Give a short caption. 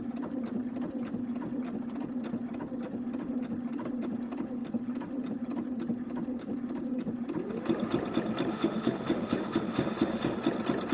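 Bernina sewing machine stitching a zigzag through a paraglider line with a fast, even needle rhythm.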